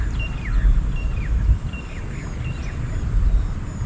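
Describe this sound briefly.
A bird calling over and over.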